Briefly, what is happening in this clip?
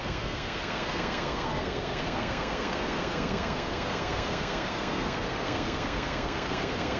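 Loud, steady rush of river whitewater, with wind buffeting the microphone.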